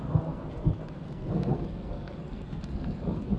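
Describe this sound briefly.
Rain falling, with small drop ticks.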